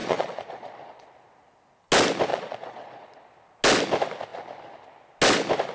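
Four 9mm pistol shots from a Glock 17, fired a second and a half to two seconds apart, each followed by a long echo that dies away.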